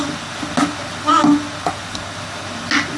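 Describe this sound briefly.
Handling noises from a plastic mixing bowl of dough: a few sharp knocks and scrapes of a spatula against the bowl.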